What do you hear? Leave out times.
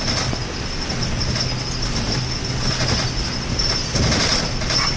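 Cabin noise of a city bus on the move: the engine's low hum and road noise, with a thin steady high whine and occasional short knocks and rattles.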